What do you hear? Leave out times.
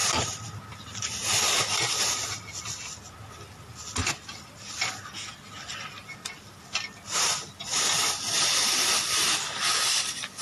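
Hands working a power switch out of a sheet-metal case and pulling its wires and spade connectors free: irregular rubbing and scraping.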